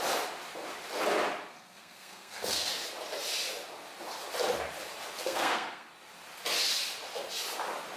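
Swishing and rustling as a wooden bo staff is swung and turned and the gi moves, with a few sharp thuds of steps on a wooden floor.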